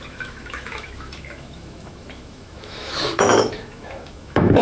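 Water poured from a plastic pitcher into a drinking glass, with a rising hiss about two and a half seconds in; a sharp knock follows near the end.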